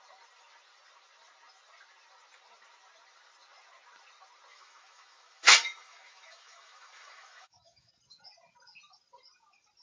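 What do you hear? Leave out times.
A .177 airgun shot into steel food cans.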